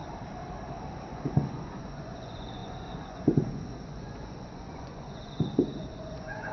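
Distant aerial firework shells bursting: dull booms about every two seconds, the last two close together near the end.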